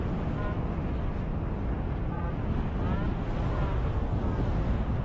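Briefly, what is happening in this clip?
Wind rushing steadily over the microphone of a camera on a flying paraglider's risers. Faint short high-pitched tones come and go in the background, a few of them sliding upward.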